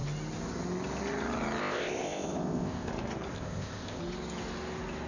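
Cars driving around a roundabout and accelerating past, their engine notes rising in pitch. The loudest pass comes about one and a half to two and a half seconds in, and a second car speeds up about three and a half seconds in.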